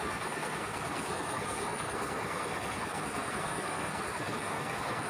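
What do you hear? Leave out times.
Mobile rice mill running: the engine and belt-driven huller make a steady, loud mechanical din with a fast rattling rhythm and a steady high whine over it.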